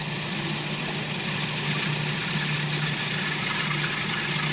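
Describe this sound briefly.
Cuisinart food processor motor running steadily, blending an avocado-basil dressing while olive oil is poured in through the feed tube.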